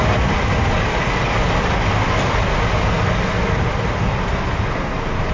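Scania R-series truck idling at a standstill: a steady low engine noise, with road traffic around it.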